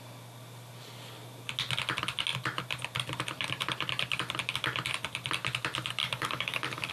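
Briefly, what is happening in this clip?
Melgeek Mojo68 plastic-cased mechanical keyboard with Kailh custom plastic switches being typed on.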